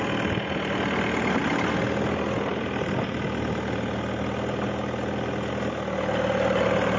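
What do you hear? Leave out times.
XCMG XT740 skid steer loader's diesel engine running at a steady idle.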